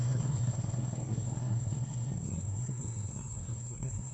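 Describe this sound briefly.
Outdoor ambience: a steady high-pitched insect drone over a low rumble.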